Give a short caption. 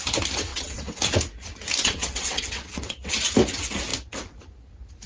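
Paper record sleeves and cardboard album jackets being handled and slid together, as a vinyl record goes back into its sleeve: irregular rustling and scraping of paper and card, with a couple of short pauses.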